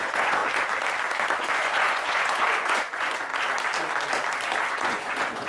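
A crowd of guests applauding, many hands clapping together; the clapping thins out in the last second or so and then stops abruptly.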